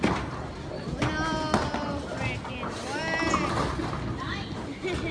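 Bowling-alley din: people's voices calling out over a steady low rumble, with a sharp knock just after the start and another about one and a half seconds in.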